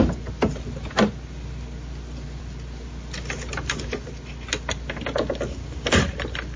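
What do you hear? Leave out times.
Plastic clicks and knocks from a Whirlpool refrigerator's water filter cover and cartridge being handled and unlatched, over a steady low hum.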